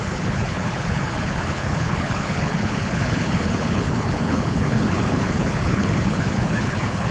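Steady outdoor background noise: a low rumble with hiss, with no distinct event standing out.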